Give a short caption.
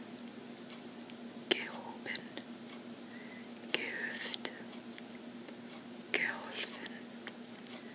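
Soft whispering in short separate words or phrases, with pauses between them and a few small mouth clicks.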